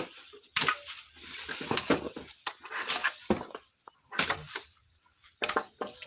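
Wooden planks knocking and scraping as loose boards are lifted, shifted and set back down: a run of irregular knocks with no steady rhythm.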